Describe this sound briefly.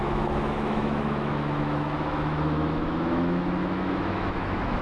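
Lamborghini Gallardo V10 engine pulling away, its note rising as it speeds up, over city traffic noise.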